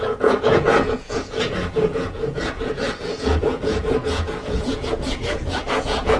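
Handsaw cutting down into a block of solid wood, a steady run of quick back-and-forth strokes rasping through the grain.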